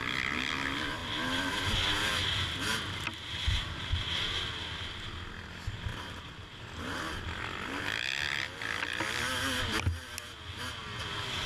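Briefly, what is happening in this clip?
A 2007 Suzuki RM 250 two-stroke motocross bike under hard riding. The engine revs rise and fall again and again through corners and straights. Sharp knocks come now and then from the bike over the bumpy dirt track.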